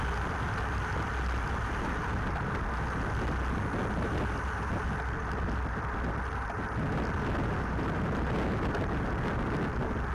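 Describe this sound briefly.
Loud, steady wind buffeting on the microphone of a bicycle-mounted camera riding in a pack of racing cyclists at about 35 km/h.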